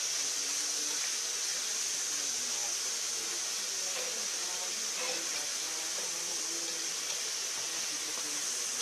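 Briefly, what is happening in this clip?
Meat sizzling in a hot wok as it is stir-fried: a steady hiss, with faint clicks and scrapes from the metal spatula against the pan.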